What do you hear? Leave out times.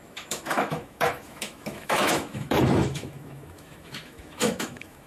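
A run of irregular knocks, bumps and scrapes.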